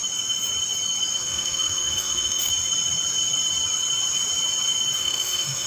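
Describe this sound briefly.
Night insects keeping up a steady, shrill, high-pitched trill.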